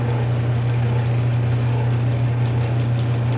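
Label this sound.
drill press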